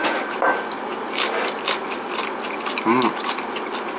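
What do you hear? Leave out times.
Eating at the table.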